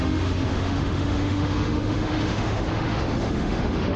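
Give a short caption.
Bajaj Pulsar 220F single-cylinder motorcycle engine running steadily at road speed, with wind rushing past the bike-mounted camera.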